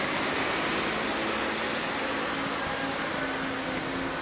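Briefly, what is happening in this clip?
Diesel engine of a forestry skidder running under load as the machine works through deep mud.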